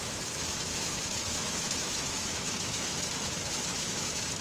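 Hard rain falling on a car, a steady loud hiss.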